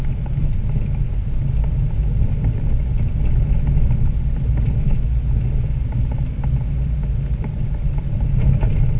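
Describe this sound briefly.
Toyota Land Cruiser 80 Series running on an off-road trail, a steady low engine and drivetrain rumble.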